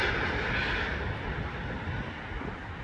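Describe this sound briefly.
Airbus A380 on final approach passing low overhead, the noise of its four jet engines loud and steady.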